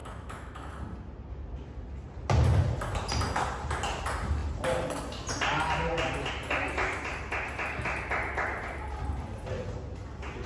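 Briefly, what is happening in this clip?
Table tennis ball clicking sharply against the bats and table during play.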